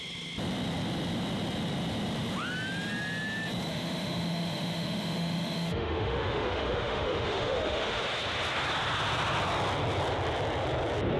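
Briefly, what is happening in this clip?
F-15E Strike Eagle jet engines.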